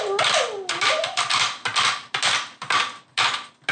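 Wooden limberjack (jig doll) dancing on a bouncing wooden paddle: quick, irregular wooden clacks, about four a second, as its loose jointed legs strike the board.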